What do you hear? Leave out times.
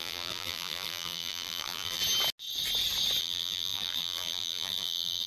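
Steady high-pitched chorus of night insects such as crickets, broken by a few sudden cuts.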